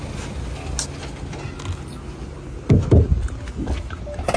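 Two heavy thumps about two and a half seconds in, then a Hyundai Verna's warning chime starts beeping, about three short beeps a second, near the end.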